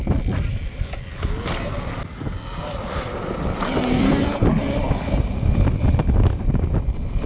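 Strong wind buffeting the microphone during a ride on an electric dirt bike, a dense rumble throughout, with a brief sharper, louder burst about three and a half seconds in.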